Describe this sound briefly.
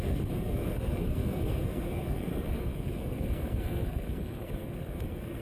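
Wind buffeting an onboard camera microphone over the low rumble and rattle of a mountain bike riding a dirt singletrack.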